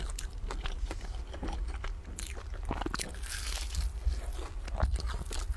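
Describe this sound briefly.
Close-miked biting and chewing of flaky puff pastry: many crisp crackles as the layered crust breaks, over a steady low hum.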